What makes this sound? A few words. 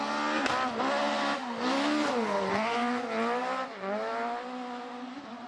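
rally car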